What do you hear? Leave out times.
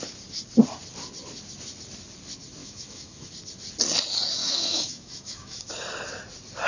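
A man crying quietly: irregular sniffs and shaky breaths.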